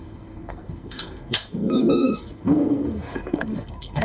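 A poodle gives two short barks a little over a second in, then a rubber chicken squeak toy lets out a brief, wavering squawk.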